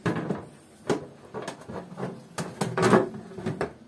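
Clear plastic front door of a Kitfort food dehydrator being handled and fitted shut: a series of light plastic knocks and clatters.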